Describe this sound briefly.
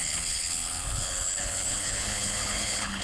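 Simson two-stroke moped engine running under load as it is ridden through long grass, its pitch wavering up and down with the throttle.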